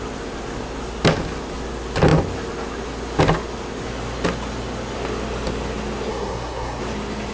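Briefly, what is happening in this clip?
Scattered knocks and clicks as the machine is handled and loaded.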